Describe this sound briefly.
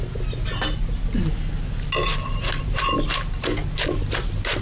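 Wooden pestle pounding shredded green papaya in a terracotta mortar for som tam.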